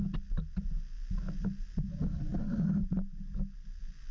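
A person wading through shallow seawater: irregular sloshing and splashing close by, with many small sharp knocks and splashes mixed in.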